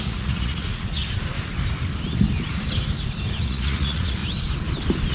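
Songbirds chirping: many short calls and gliding whistles, with one longer falling whistle near the end, over a steady low rumble.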